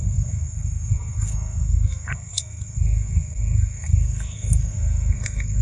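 A macaque chewing papaya, with small scattered clicks and smacks, over a steady high-pitched insect drone and an uneven low rumble on the microphone.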